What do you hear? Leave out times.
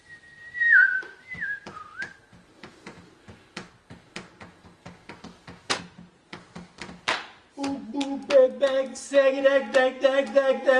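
A person whistling short warbling phrases that slide up and down in pitch, in three runs with pauses between.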